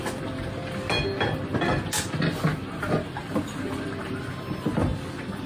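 Kitchen handling sounds at the counter: a string of light knocks and clinks, some briefly ringing, with the sharpest knock about five seconds in.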